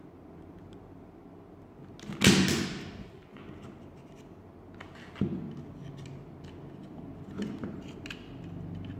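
Parts of a laser-cut plywood model pistol being handled and fitted together: one loud sharp scrape about two seconds in, then a few light clicks and taps.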